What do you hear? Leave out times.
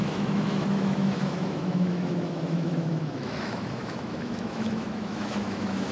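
Motor yachts running past at speed: engine drone over the rush of hull wash and spray, with wind on the microphone.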